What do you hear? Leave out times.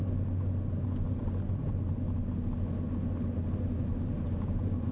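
Mini Cooper John Cooper Works engine, tuned to 245 CV, heard from inside the cabin, running at a steady cruise with road noise.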